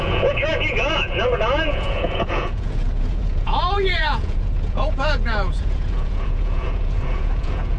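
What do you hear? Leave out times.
Truck engine rumbling steadily, heard inside the cab, under a CB radio conversation: a man talking into the handheld mic, with replies coming back thin and narrow over the radio speaker.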